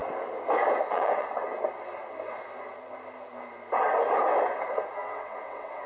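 Micro banger race car heard from inside the cabin: a steady run of engine and road noise, thin and without bass. Two sudden loud harsh bursts stand out, one about half a second in and one about three and a half seconds in, the second as the car is jolted.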